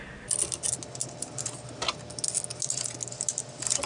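Irregular light clicks and small rattles of small screws and parts being handled while fitting parts to a 3D printer's extruder carriage.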